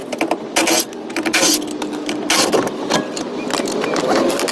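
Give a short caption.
Irregular sharp metallic clicks and clinks as a road wheel is taken off a car with a cordless impact wrench: tool, wheel hardware and wheel being handled.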